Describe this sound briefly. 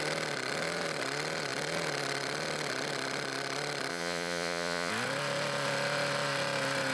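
The AA01 prototype CV-design engine.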